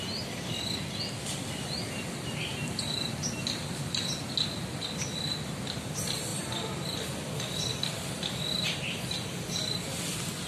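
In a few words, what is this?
cricket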